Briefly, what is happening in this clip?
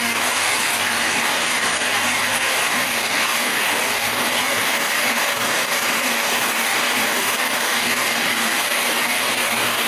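Monarch 10EE lathe running with its spindle at about 3,000 RPM: a steady machine whir from the spindle, headstock and 5 hp drive motor.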